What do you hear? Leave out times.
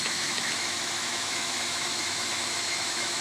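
Two-layer rotary tablet press running while it presses dishwasher tablets: a steady mechanical hum with several high, steady whines.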